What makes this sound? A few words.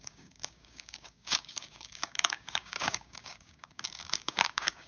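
paper wrapper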